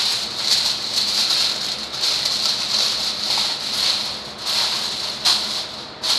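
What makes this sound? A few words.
aluminium foil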